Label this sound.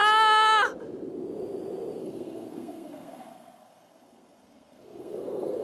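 voice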